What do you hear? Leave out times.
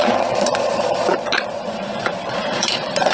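A hand utensil beating cake batter in a bowl.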